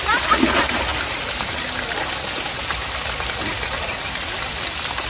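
Steady wash of surf breaking on a beach.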